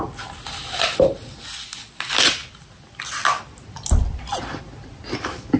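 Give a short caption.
A crisp red apple being bitten into and chewed, a series of short crunches.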